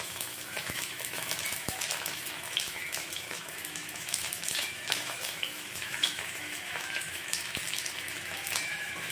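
Sun-dried fish (tuyo) frying in a thin layer of oil in a nonstick wok: a steady sizzle with many small crackling pops throughout.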